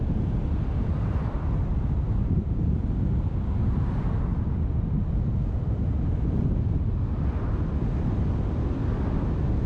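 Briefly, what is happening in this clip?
Road and wind noise from a car driving along a city street: a steady low rumble.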